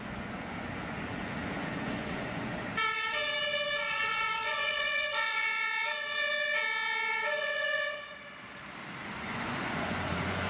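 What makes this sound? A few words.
fire truck siren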